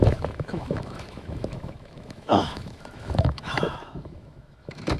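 Irregular knocks, scrapes and rustles of a landing net and fishing gear being handled aboard a plastic fishing kayak, with a louder rush of noise about two and a half seconds in.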